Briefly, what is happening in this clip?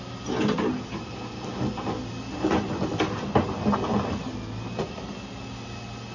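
Volvo ECR145 Electric excavator working: a steady electric-hydraulic hum runs under the scraping and clattering of its steel bucket tearing up and pushing broken asphalt.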